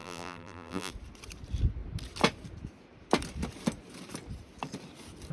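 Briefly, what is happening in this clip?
Split firewood being set on a small burning fire in a folding metal fire pit: scattered sharp clicks and knocks of wood on wood and on the steel pan.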